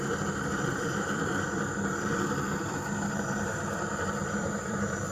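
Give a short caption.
A steady machine hum throughout: a low drone with a fainter, higher whine held level, from a small motor or fan running.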